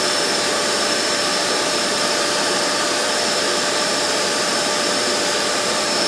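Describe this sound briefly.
Vacuum cleaner running steadily: a constant whine over the rush of sucked air.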